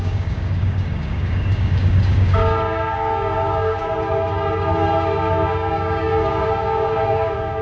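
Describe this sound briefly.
A CSX GE wide-cab diesel freight locomotive sounds its multi-note air horn in long blasts as it approaches, over the steady low rumble of its diesel engine.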